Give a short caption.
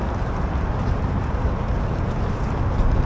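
City street traffic on a Manhattan avenue: a steady low rumble of engines and tyres.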